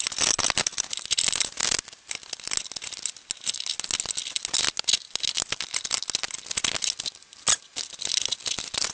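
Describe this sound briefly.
A metal table lamp being taken apart by hand with a screwdriver: a dense run of small clicks, scrapes and knocks as screws are turned, parts are lifted off and the base is opened.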